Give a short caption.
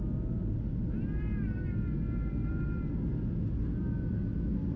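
Boeing 737-700's CFM56-7B turbofan engines at takeoff thrust, heard from the cabin over the wing: a loud, steady roar with runway rumble through the takeoff roll into liftoff.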